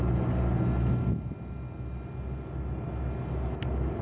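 Light propeller airplane's engine droning steadily. About a second in, the sound drops suddenly to a quieter drone that slowly builds again, with one short click near the end.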